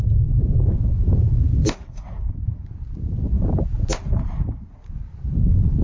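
Three pistol shots about two seconds apart from a 9mm Smith & Wesson Shield firing 125-grain cast lead handloads.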